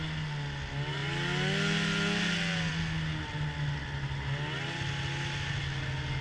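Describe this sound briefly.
Arctic Cat snowmobile engine running under way, its pitch rising and falling as the throttle is opened and eased.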